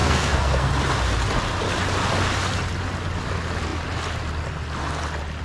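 A small motorboat's engine hums steadily with water rushing and splashing along the hull and wind buffeting the microphone. The sound grows gradually quieter as the boat slows.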